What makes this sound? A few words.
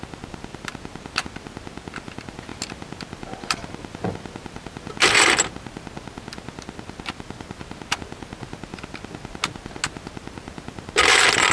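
metal clinking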